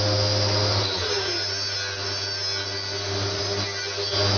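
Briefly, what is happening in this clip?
A woodworking power tool's motor starts up and runs while wood is worked against it, the sound changing as the work is pressed on and eased off.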